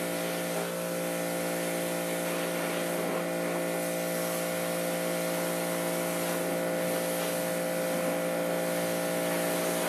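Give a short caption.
Small electric pressure washer running steadily, a motor-and-pump hum with the hiss of its spray as it soaks mud off a side-by-side.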